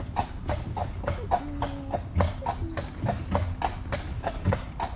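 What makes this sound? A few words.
horse hooves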